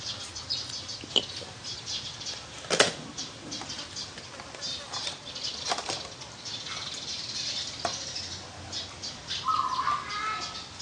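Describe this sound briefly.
A young monkey splashing and pattering in puddles and a plastic basin of water.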